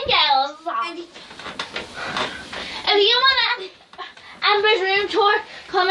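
Young girls' high-pitched voices calling out in drawn-out stretches without clear words, three or four times.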